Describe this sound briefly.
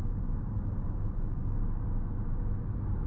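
Inside the cabin of a Skoda Octavia II with a 1.6-litre four-cylinder petrol engine, driving at highway speed with steady tyre and road noise.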